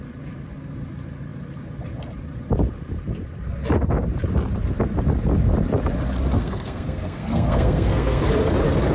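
Diesel engine of a JCB TM310S pivot-steer telescopic wheel loader idling steadily, then a loud knock about two and a half seconds in. From then on the engine runs louder with a string of clunks and some wind on the microphone, and near the end it runs steady and louder still.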